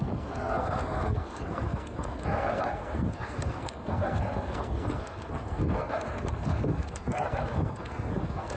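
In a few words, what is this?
footsteps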